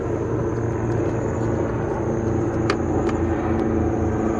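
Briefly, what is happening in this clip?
Crickets chirping steadily, with scattered sharp clicks and knocks.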